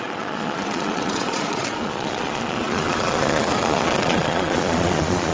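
A car driving slowly past at close range, engine and tyre noise growing louder as it approaches, then dropping off near the end.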